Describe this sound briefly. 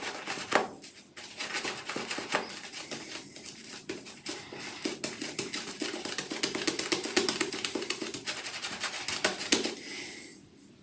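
Manchurian two-band badger shaving brush working shaving soap lather over a stubbled face: a steady, fine-grained rubbing.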